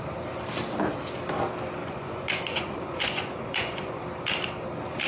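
A series of light, sharp clicks and taps, about seven spaced roughly half a second to a second apart, from small craft pieces (cork and acorn caps) being handled on a work table.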